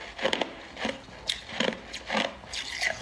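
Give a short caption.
Hard clear ice bitten and chewed close to the microphone.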